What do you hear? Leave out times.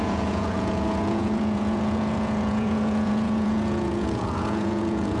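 Two drag-racing pickup truck engines running at a steady pitch at the starting line.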